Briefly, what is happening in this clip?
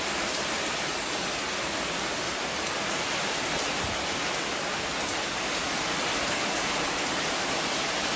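Heavy, steady hurricane rain from Hurricane Irma, a dense, even hiss. It swells slightly.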